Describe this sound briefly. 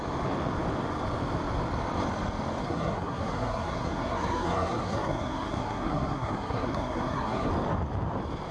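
Dirt bike engine running at speed along a gravel track, heard from on board the bike.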